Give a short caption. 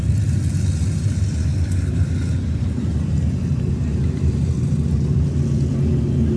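A field of IMCA SportMod dirt-track race cars running at slow pace speed in a bunched pack.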